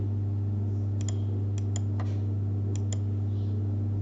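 Computer mouse clicking several times, mostly in quick pairs, starting about a second in, over a steady low hum.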